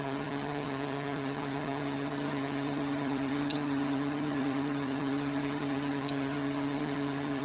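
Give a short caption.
Over-the-range microwave oven running a heating cycle: a steady hum with a slow, gentle rise and fall in level.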